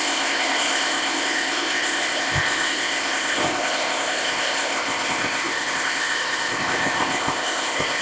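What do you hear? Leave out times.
Electric hand mixer running steadily, its twin beaters whipping cream in a bowl.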